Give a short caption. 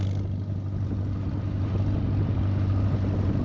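McCormick-Deering Super M tractor's four-cylinder gasoline engine running under way.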